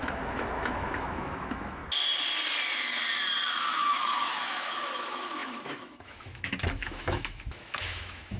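Power saw cutting painted wooden trim strips to length: clicking and rasping at first, then a sudden loud high whine about two seconds in that slowly falls in pitch over some four seconds as the motor runs down, followed by lower rumbling with clicks.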